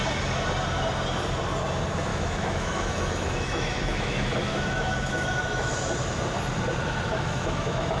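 Escalator running while being ridden down: a steady low mechanical rumble and hum.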